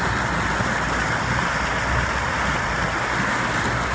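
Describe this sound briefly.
A boat's motor running steadily under way, with water rushing past the hull and wind on the microphone.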